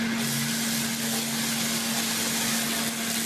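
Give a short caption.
Sawmill log-handling machinery running: conveyors, chains and motors making a loud, steady industrial din over a constant low hum, with scattered clatter.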